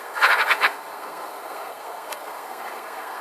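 Eurasian magpie giving a short harsh chattering rattle of about five rapid notes, about half a second in, over steady background noise.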